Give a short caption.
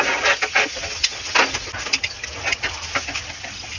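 Scattered light clicks and taps of cooking utensils and food being handled at a flat-top griddle, as slices of Spam are cut and laid out on it.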